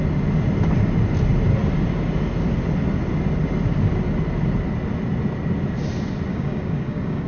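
Steady low rumble of a diesel truck engine and road noise, heard from inside the cab while driving along the highway. The deepest part of the rumble eases about four and a half seconds in.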